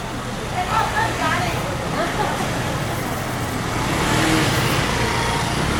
Datong S. Rd., Sanchong Dist., New Taipei City - Walking through the traditional market
Walking through the traditional market
Zoom H4n +Rode NT4